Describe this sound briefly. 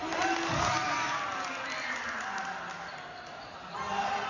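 A basketball bouncing on a gymnasium's hardwood floor during play.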